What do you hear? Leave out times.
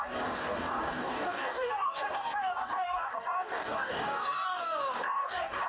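A crowd of protesters shouting and calling out over one another, with short calls that rise and fall in pitch.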